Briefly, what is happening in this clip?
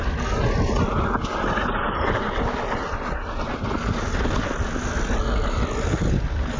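Mountain bike ridden down a steep, loose, rocky trail with the brakes held on: continuous loud crunching of tyres over loose rock, with the bike rattling and clattering over the chunk.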